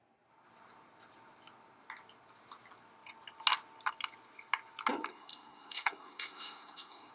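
A toothbrush scrubbing a wolf pup's teeth: quick, irregular scratchy bristle strokes and clicks against the teeth, starting about half a second in after silence.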